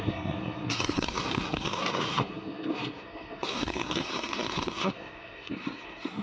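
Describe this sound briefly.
Stick (arc) welding.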